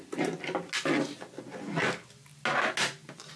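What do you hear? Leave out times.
Handling noise from taking apart a Tektronix 177 test fixture: screws being worked out, plastic side panels pulled off, and the metal fixture and parts set down on a table. Several sharp knocks and clatters with rustling between them.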